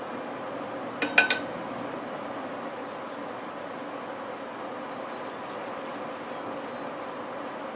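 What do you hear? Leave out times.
Steady faint room hum broken by a few light, sharp clicks.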